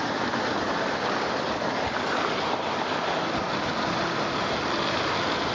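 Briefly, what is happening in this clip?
Wind rushing over the microphone and tyre noise from a Nanrobot N6 72V electric scooter riding fast on a paved road: a loud, steady rushing noise.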